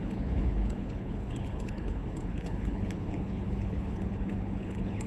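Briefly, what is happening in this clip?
Cats crunching dry kibble: scattered small crisp clicks over a steady low hum of background noise.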